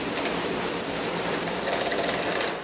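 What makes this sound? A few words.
electric motor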